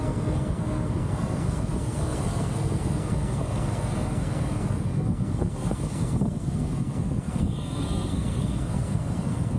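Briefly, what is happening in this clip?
Steady wind buffeting the microphone of a camera on a vehicle moving at highway speed, with road and traffic noise underneath.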